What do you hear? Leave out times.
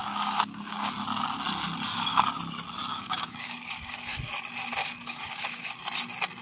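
Hard plastic toy vehicle wheels rolling and scraping across a concrete floor as the toys are pushed by hand, with many small clicks and rattles.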